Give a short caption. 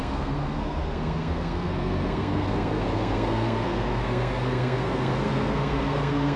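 Car driving, with steady road and engine noise.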